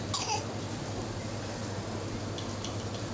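Steady low hum of room ambience, with a toddler's brief mouth sound about half a second in, a short falling squeak, then a few faint ticks.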